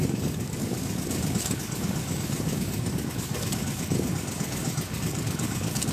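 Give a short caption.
Strong wind buffeting the microphone: a loud, steady, gusting rumble, with a few faint clicks.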